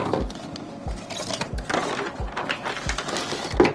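Hand roller being worked back and forth over a foil-faced butyl sound-deadening pad, a run of rasping, crinkling strokes as the mat is pressed flat against the van's sheet-metal wheel well.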